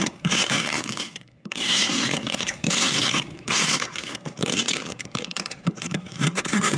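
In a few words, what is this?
frost scraping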